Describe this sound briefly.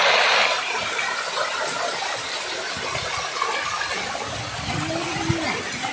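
Waterfall.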